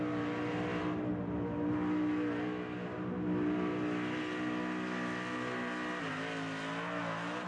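Lifted pickup mud truck's engine running hard at high revs while its oversized tires churn through a water-filled mud pit. The engine note holds nearly steady, sags about five and a half seconds in, then climbs back up.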